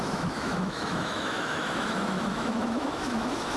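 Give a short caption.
An AXN foam model plane's electric motor and propeller droning, heard from the onboard camera, the pitch wavering with throttle changes.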